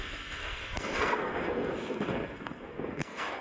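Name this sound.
shotgun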